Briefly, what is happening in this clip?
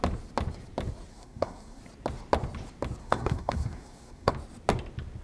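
Chalk writing on a chalkboard.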